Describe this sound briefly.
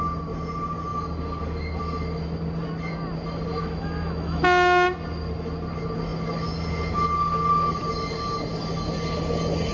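Sri Lankan diesel passenger train crossing a long viaduct: a steady engine drone and wheels running on the rails.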